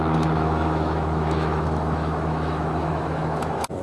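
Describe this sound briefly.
Single-engine piston propeller planes. A low-wing light plane's engine drone fades as it climbs away.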